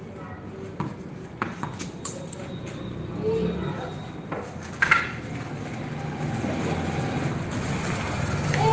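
A few scattered sharp knocks and clicks from a casual game of cricket on a tiled floor, the loudest about five seconds in. People's voices can be heard in the background, clearest near the end.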